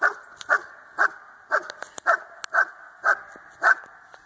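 Dog barking steadily at a ball-dropper training device: nine sharp barks at about two a second, which stop a little past three and a half seconds in. The barking is the dog's cue to get the ball released.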